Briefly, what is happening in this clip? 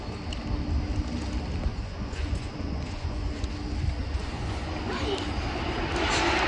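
Outdoor urban ambience: a steady low rumble.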